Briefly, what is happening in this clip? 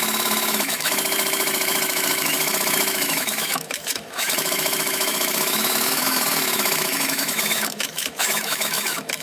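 Cobra Class 4 leather sewing machine stitching through heavy leather, running in long stretches with its motor pitch rising and falling.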